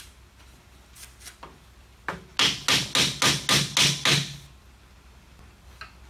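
A hammer tapping the wooden spreader bar into place between a wheel hoe's wooden handles: a quick run of about nine sharp strikes, roughly four a second, after a few light taps.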